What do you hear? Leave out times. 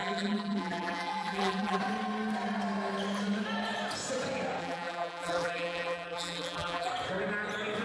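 Basketball bouncing on a hardwood gym floor during play, amid the voices of players and spectators, with the echo of a large gym.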